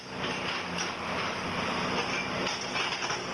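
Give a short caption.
Jackhammer-type rock drill hammering into granite in a fast, steady rapid-fire pounding.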